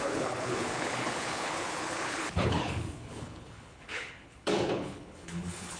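Steady rushing noise, then two sharp metallic clunks about two and a half and four and a half seconds in as the hinged steel door of an electrical switchgear cabinet is handled and swung open.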